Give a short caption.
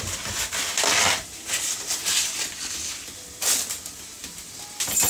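Kitchen utensils and dishes knocking and clinking during pan cooking.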